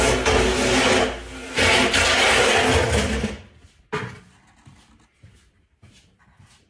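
Marker scraping along a wooden hockey stick lying on a plywood bench: loud, scratchy rubbing in two long strokes that stops suddenly about three and a half seconds in. Only light, short strokes follow, a few a second.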